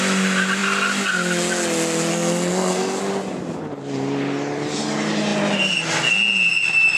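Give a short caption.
Rally car engines revving hard and changing gear, pitch climbing and dropping again and again as the cars drive the stage.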